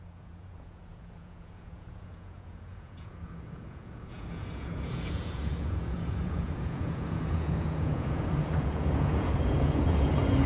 Soundscapes > Urban
Recording of an old passenger train with mechanical clatter, rhythmic wheel sounds and atmospheric rail ambience. Recorded on Zoom H4n Pro (stock mic) Main sound recorded at: #0:10 train going towards station (end of railway) #1:00 same train going back
old, sounds, ambience, vintage, railway, field, industrial, soundscape, passenger, passing, railroad, recording, train, journey, tracks, transportation, wheels, environment, travel, mechanical, locomotive, transport